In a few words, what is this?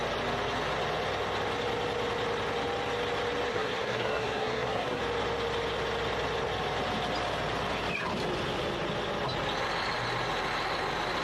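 truck engine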